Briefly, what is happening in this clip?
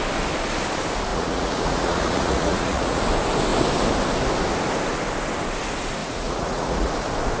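Rough surf breaking and washing up a sandy beach, a continuous roar of water that swells and eases wave by wave.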